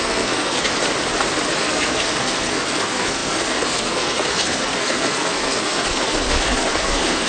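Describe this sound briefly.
Steady rain, a continuous even hiss of falling water.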